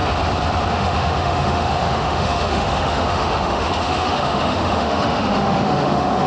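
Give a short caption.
GM (EMD) G22 diesel-electric locomotive's two-stroke diesel engine running under load as it pulls a passenger train away. It gets a little louder as the locomotive comes near and passes.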